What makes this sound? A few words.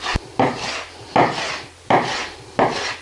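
knife chopping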